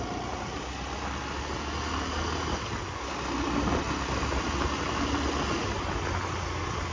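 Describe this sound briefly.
Benelli 302S motorcycle riding through town traffic: a steady low engine and road rumble throughout.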